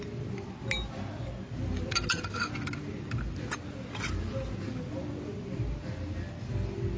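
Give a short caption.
Small round metal tin and its lid being handled: scattered light metallic clicks and clinks.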